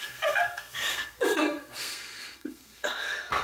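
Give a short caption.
A woman laughing and chuckling in two short bursts with breaths between.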